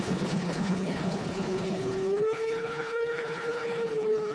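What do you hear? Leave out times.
Steam locomotive: a steady hiss and rumble.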